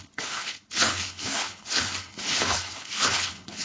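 Dry puffed rice (bhelpuri mix) being stirred and tossed in a bowl, a crisp rustling crunch with each stroke, a little under two strokes a second.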